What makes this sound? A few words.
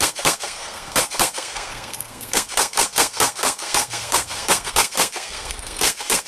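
handgun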